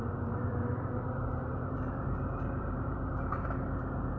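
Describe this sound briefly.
Running noise heard inside a moving public-transport vehicle: a steady low rumble with a steady motor hum.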